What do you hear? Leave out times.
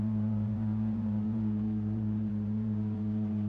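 A large cruise ship's horn, Mein Schiff 1's, sounding one long, low, steady blast for its departure from harbour.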